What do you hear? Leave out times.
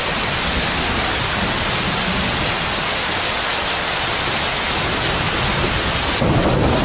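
Heavy rain on a corrugated tin roof and foliage, a steady dense hiss with water pouring off the roof edge. Low rumbles rise over it.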